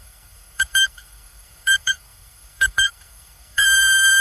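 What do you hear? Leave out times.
Countdown timer beeps.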